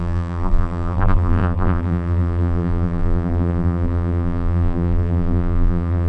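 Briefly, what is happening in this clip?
Wind rush and riding noise from an e-bike in motion, steady and heavy in the low end.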